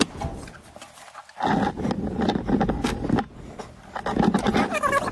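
Scraping and irregular clicking as a motorcycle shock absorber's steel coil spring is handled and worked with a small metal tool, with a sharp click at the very start.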